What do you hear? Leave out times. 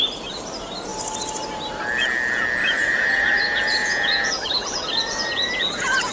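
Outdoor nature ambience over a steady hiss: many short bird chirps and whistles.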